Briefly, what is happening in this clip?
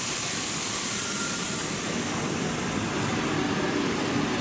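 N gauge model trains running on the layout.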